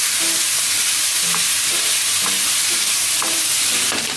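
Bacon, onion, green pepper and mushrooms sizzling in a frying pan as a wooden spatula stirs them, scraping the pan about twice a second, with a sharper knock near the end.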